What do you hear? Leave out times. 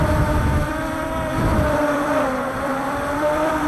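Multirotor drone's electric motors and propellers whining as it flies, a stack of tones that waver up and down in pitch as the motors change speed, with wind rumbling on the microphone.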